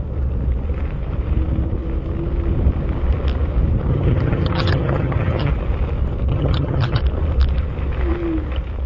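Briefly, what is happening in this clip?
Battery-powered ride rumbling and rattling over rough, bumpy trail ground, with a steady low rumble and many sharp knocks and jolts. It is rough enough that the rider fears the jolting may have damaged the battery.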